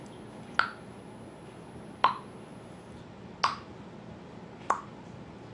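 Blue homemade slime being stretched and pressed, letting out sharp pops as air pockets burst, five of them about every second and a half.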